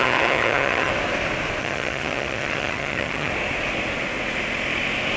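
Steady rush of wind and road noise with a low engine hum from a moving Yamaha scooter, cruising at a constant speed.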